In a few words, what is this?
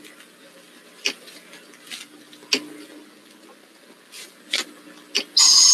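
owlet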